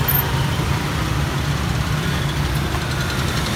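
Busy street traffic, mostly motor scooters with some cars, riding past with a steady engine hum.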